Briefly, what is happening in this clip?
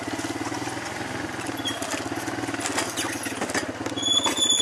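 An ATV engine running steadily at low speed while the quad rides along a dirt trail, with an even pulsing putter.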